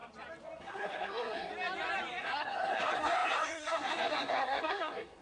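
Many people shouting at once, the overlapping calls of a pack of red-carpet photographers directing a posing celebrity. The jumble of voices swells through the middle and drops off about four and a half seconds in.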